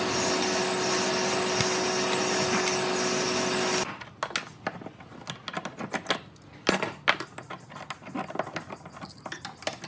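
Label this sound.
power tool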